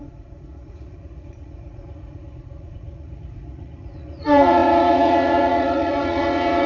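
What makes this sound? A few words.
train horn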